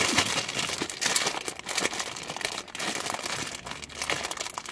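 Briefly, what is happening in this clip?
Crinkly plastic candy packet of Whoppers malted milk eggs being crumpled and pulled at to tear it open, a busy, irregular crackling.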